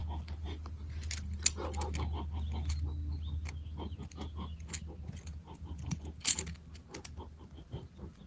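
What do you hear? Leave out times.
A person's voice making quick, rhythmic panting animal noises.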